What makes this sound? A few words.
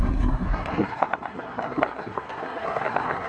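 car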